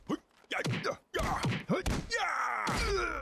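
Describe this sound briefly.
A person groaning and crying out in pain.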